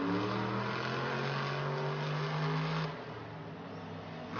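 Engines of vehicles spinning donuts on a speedway infield, held at high revs, loud. They drop off suddenly about three seconds in.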